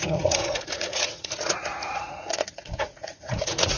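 Food packaging crinkling and rustling in someone's hands as a packet is opened, in irregular crackles.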